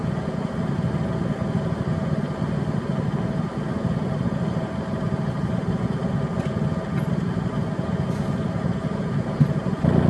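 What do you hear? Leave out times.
Compact tractor's diesel engine idling steadily.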